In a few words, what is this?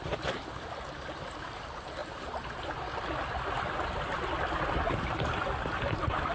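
stream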